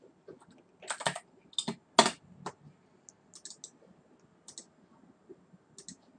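Computer mouse clicks and keyboard keystrokes from renaming folders on a PC, in short separate ticks. A few louder key presses come close together between about one and two and a half seconds in.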